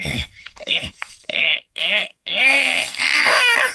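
A high voice giving a run of short panicked squeals and wails, the last two longer and loudest.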